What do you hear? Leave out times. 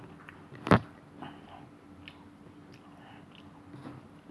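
A person chewing a mouthful of food with the mouth closed, with faint wet mouth sounds and small clicks.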